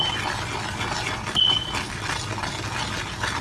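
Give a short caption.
Metal slotted spoon scraping and stirring against the bottom of a metal pan of bubbling butter sauce.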